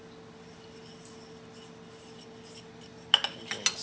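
A steady faint hum, then about three seconds in a quick run of sharp clicks and knocks as an aluminium honeycomb panel is handled and set against a jig on a metal drill-press table.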